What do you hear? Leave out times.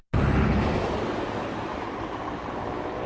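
Vienna trams and street traffic running along a city street, in several takes with abrupt cuts between them.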